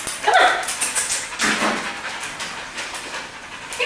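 Dog whining: a short high call about half a second in and another near the end, with light clicks of its claws on the tile floor in the first second or so.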